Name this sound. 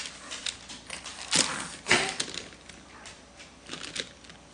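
teething rings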